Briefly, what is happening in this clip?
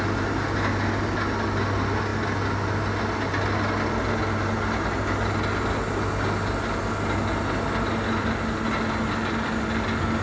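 Steady hum of a powered-up Mighty Comet VMC-2000G CNC vertical bridge mill, a low drone with a higher whine over it.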